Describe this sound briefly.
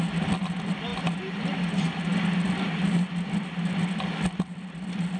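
Wind and road noise on a bicycle-mounted action camera riding in a racing bunch: a steady low hum with rushing noise over it, and riders' voices now and then.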